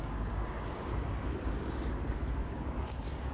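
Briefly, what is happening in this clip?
Steady low rumbling noise, with a few short rustles as wet waterweed is pulled off a fishing magnet by gloved hands.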